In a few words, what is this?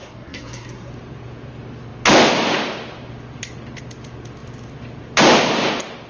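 rifle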